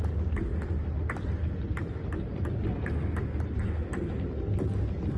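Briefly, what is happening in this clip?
Players' footsteps and ball hits during a match: irregular sharp taps and knocks over a steady low rumble.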